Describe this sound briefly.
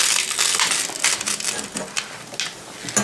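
A rubber balloon being squeezed down into liquid nitrogen in a steel bowl: the frozen, stiffened rubber crinkles and crackles.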